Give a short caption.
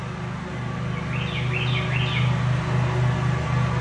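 A steady low mechanical hum that slowly grows louder.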